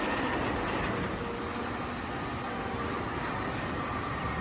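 Caterpillar 992G wheel loader's diesel engine running under load as it tips a bucket of earth into a dump truck, with a louder rush of dirt pouring into the truck bed about half a second in.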